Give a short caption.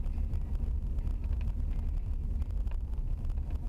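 Steady low rumble of a car driving on a wet expressway, heard from inside the cabin.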